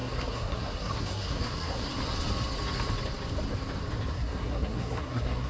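Steady low rumble of a Dubai Metro train pulling into the station platform above, mixed with station ambience.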